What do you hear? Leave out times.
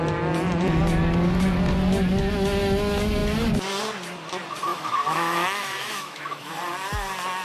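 Engine of a Maruti Suzuki Swift autocross car revving hard.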